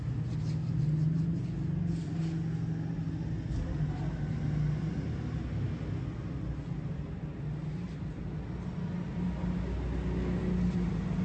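An engine running steadily, a continuous low hum with no change in speed.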